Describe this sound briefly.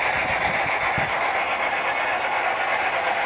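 Large-scale model locomotive running through a set of hand-built switches: a steady running hum.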